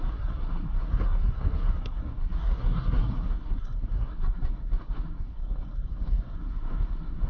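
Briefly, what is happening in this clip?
Wind buffeting the microphone: a steady, dense low rumble.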